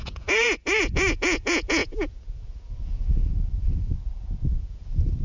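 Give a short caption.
Wind buffeting the microphone.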